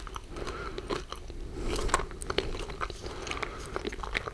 Sound effects > Objects / House appliances
Crispy tortilla chewing
Originally I wanted to record sajtostallér chewing, but at home there was no sajtostallér. So I had to reproduce with crispy baked tortilla, for a film. Recorded with a Rode NT1 microphone on Steiberg audioitnerface.
eating, tortilla, chips, chewing, eat, crunchy, biting, snack, bite, sajtostaller, chew, crunch